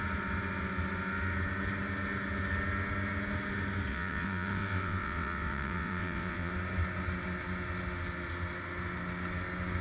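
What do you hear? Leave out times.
Snowmobile engine running steadily under way.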